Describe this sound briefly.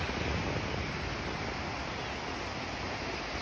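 Gulf of Mexico surf breaking and washing up the beach in a steady rush, with wind buffeting the phone's microphone.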